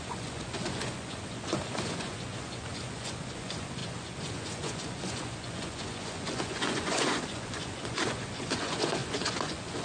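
Guinea pigs shuffling on hay inside a paper bag: faint rustling and crinkling with scattered small clicks, busiest from about six and a half to nine and a half seconds in.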